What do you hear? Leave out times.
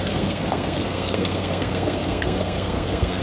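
A stream of water falling steadily onto a sloped sheet-metal panel and splashing off it.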